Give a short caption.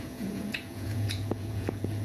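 Kitchen knife peeling and paring a young green mango: a run of small sharp cuts and scraping clicks through the firm skin, over a steady low hum.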